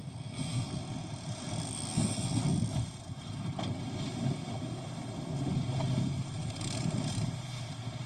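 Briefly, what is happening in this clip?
Twin Yamaha 115 outboard motors running with the boat underway, with a steady low hum under the rush of water and wash.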